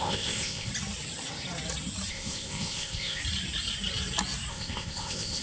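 Steady, hiss-like outdoor background noise, with a series of short high chirps repeating about twice a second from about halfway through.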